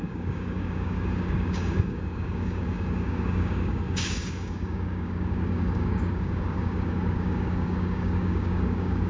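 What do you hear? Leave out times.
EMD F59PH diesel locomotive idling with a steady low drone.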